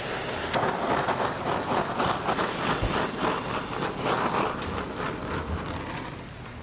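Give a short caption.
Crackling and sizzling of chicken roasting over a wood fire.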